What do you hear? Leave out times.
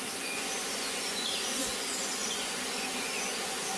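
Steady hum of honeybees swarming about an opened wooden hive as its frames are handled, with birds chirping on and off over it.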